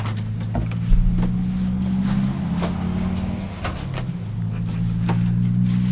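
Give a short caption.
Cardboard box flaps and plastic wrapping rustling and clicking as a boxed compact refrigerator is unpacked.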